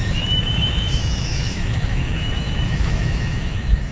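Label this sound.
insects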